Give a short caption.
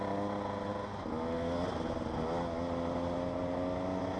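Enduro motorcycle engine being ridden over a dirt trail, its pitch repeatedly rising and falling as the throttle opens and closes, over wind and ground noise.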